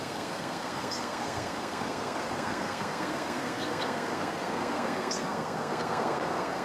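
Steady outdoor background hiss with a handful of short, high chirps from small birds scattered through it.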